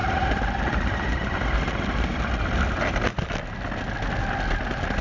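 RC car driving on asphalt, heard from a camera mounted on the car: a steady motor and drivetrain whine over a loud rumble of tyres and chassis, with a brief dip a little past halfway.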